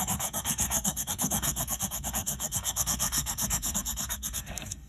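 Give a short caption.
Colored pencil scratching rapidly back and forth on notebook paper, shading in an area, in long runs broken by several short pauses.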